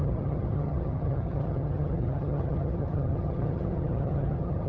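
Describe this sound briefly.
Steady engine drone and road rumble heard inside a truck cab cruising on a highway.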